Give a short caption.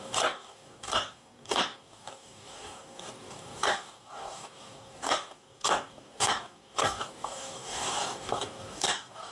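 Kitchen knife chopping Belgian endive on a cutting board.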